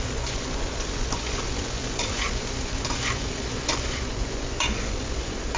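A metal spoon stirring and tossing cooked rice and vegetables in a dark kadai, with scattered clicks and scrapes against the pan over a steady light sizzle. One sharper clack comes late on.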